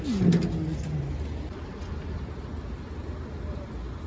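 A single low cooing call, falling in pitch, about half a second in, over a steady low traffic rumble.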